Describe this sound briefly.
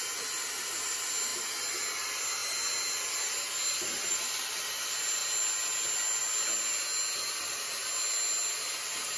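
Dyson vacuum running steadily with a high whine, its extension wand and dusting tip sucking dust from the coils and compressor compartment at the back of a refrigerator.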